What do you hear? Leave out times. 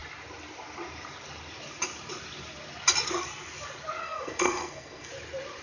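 A metal spatula repeatedly knocking and scraping against a steel kadai as sliced bitter gourd and potato are stir-fried, over a steady frying hiss.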